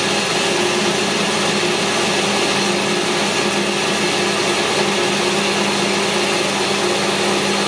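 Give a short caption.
Metal lathe running steadily at one speed while machining a piece of 100 mm round stock: a constant machine hum with several held tones.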